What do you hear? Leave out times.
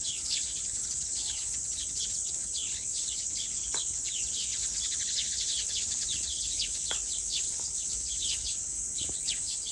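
Small birds chirping in quick, short repeated notes throughout, over a steady high hiss and a low background rumble.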